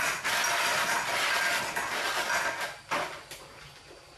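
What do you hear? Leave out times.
Dishes and cutlery clinking and knocking in a string of separate clatters.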